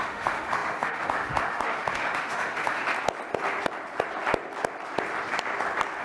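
Congregation applauding: many hands clapping steadily throughout.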